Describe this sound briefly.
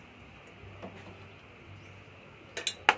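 Scattered clicks, taps and rustles of hands working the wire harness and plastic connectors inside a stripped microwave oven.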